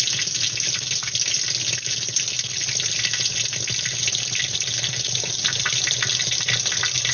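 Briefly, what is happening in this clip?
Water pouring from the inlet of an LG twin-tub washing machine into its plastic wash tub, filling it for a wash: a steady splashing rush that does not let up.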